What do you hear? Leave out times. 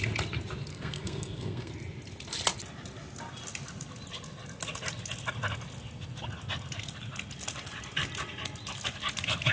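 Labrador puppy playing in a shallow puddle on wet concrete: wet splashing and pawing with scattered short clicks, and dog sounds mixed in.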